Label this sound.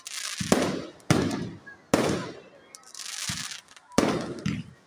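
fireworks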